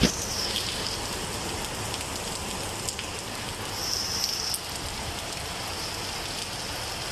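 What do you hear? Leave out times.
Steady rain falling on wet paving and garden.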